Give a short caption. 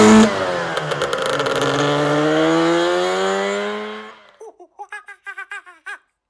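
Two-stroke scooter engine accelerating hard.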